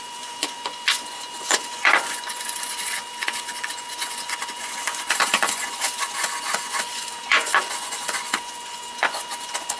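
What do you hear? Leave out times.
Scattered clicks and knocks as a wooden plane body and bottles are handled and set down on a workbench.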